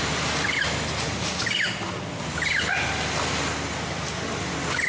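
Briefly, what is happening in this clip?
Baby macaque squeaking.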